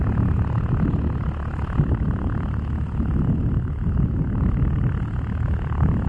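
A twin-engine regional jet on final approach, its engines heard at a distance as a steady low rumble that wavers in level.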